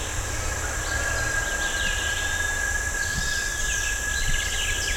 Cruz das Almas, BA, Brasil - Eucalipto Frente a Casa
Captação feita com base da disciplina de Som da Docente Marina Mapurunga, professora da Universidade Federal do Recôncavo da Bahia, Campus Centro de Artes Humanidades e Letras. Curso Cinema & Audiovisual. CAPTAÇÃO FOI FEITA COM UM PCM DR 50. Captação Feita em Frente a uma residencia comum localizada dentro do campus. EM CRUZ DAS ALMAS-BAHIA.
8 March 2014, 09:50